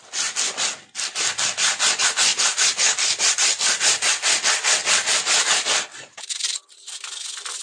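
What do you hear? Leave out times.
Hand-sanding a steel meat cleaver clamped in a bench vise with sandpaper: rapid, even back-and-forth rasping strokes.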